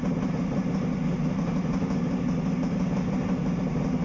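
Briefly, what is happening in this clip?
Kawasaki Mach III 500 cc air-cooled three-cylinder two-stroke engine, freshly rebuilt, idling steadily.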